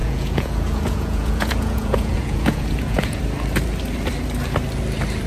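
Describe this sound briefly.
A trail runner's footsteps on a wet forest path, heard from a handheld camera as many irregular sharp taps over a steady low rumble from the microphone.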